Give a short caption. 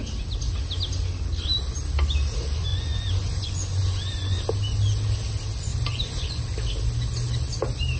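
Outdoor ambience of insects buzzing steadily at a high pitch, with birds chirping on and off.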